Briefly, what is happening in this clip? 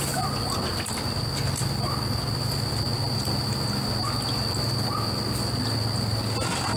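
A racing pigeon held down in a bucket of water for a force bath: light water sloshing and a couple of sharp taps.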